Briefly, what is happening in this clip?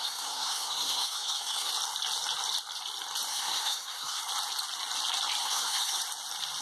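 Hot oil and ginger-garlic paste sizzling steadily in a pot as raw chicken pieces are added.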